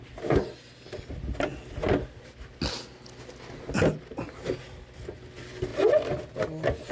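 Plastic Ecotec engine cover being pried up and lifted off: a series of sharp plastic knocks and clunks, with a few short squeaks near the end.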